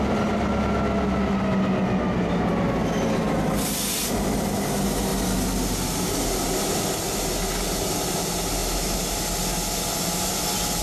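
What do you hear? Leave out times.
EMD GP38-2 diesel-electric locomotives running close by.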